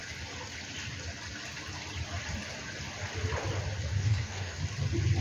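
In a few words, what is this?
wind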